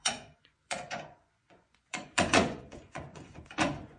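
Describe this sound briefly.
Hands and a screwdriver working on a Cougar Conquer 2 PC case while its panel screws are taken out: a few separate light clicks.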